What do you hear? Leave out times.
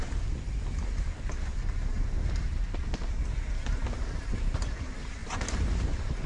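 Wind buffeting an action camera's microphone while riding a Yeti SB6 mountain bike, with a steady low rumble and scattered sharp clicks and knocks from the bike.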